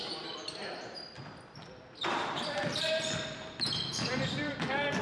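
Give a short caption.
Live basketball game sound in a gym: a basketball bouncing on the hardwood floor, with players' indistinct voices and calls, echoing in the hall.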